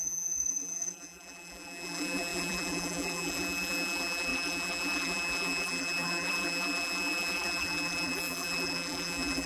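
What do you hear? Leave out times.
Steady hum and whine of an automated beam sawing and drilling line running, with several high tones held throughout.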